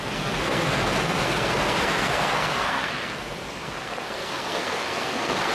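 A rushing noise like surf washing in: it swells to its loudest about one and a half seconds in, ebbs, then holds until it cuts off suddenly at the end.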